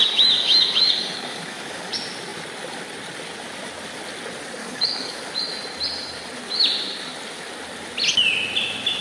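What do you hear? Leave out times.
Songbirds singing.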